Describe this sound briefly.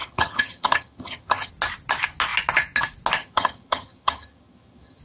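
Millet being knocked and scraped out of a small bowl into a glass mixing bowl.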